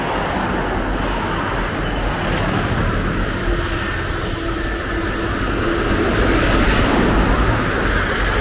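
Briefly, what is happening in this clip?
Road traffic.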